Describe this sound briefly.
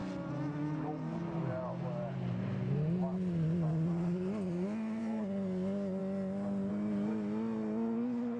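Several autograss race cars, a saloon and open-wheeled specials, racing round a dirt track, their engine notes rising and falling and overlapping as they rev through the laps.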